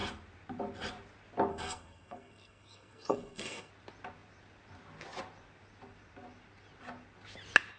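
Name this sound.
hand plane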